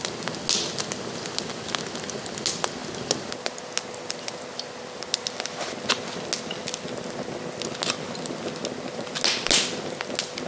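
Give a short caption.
Wood campfire crackling and popping.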